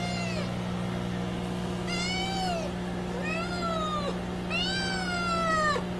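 Kitten meowing repeatedly: five high, drawn-out meows, each about a second long, rising and then falling in pitch. The constant crying is that of a kitten in a strange home, which the owner puts down to the unfamiliar place or to her searching for her mother.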